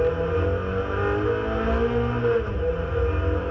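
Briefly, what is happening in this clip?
Renault Clio Sport 2.0 182's four-cylinder engine, heard from inside the cabin, running hard at racing speed, its pitch rising and falling several times as the car accelerates and lifts off.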